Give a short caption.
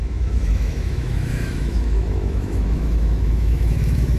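Steady low rumble of a car driving slowly along a street, heard from inside the cabin, with voices over it.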